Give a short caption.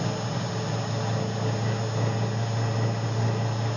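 Homemade CNC milling machine running, its spindle turning an end mill that cuts a metal cam blank. The machining noise is steady.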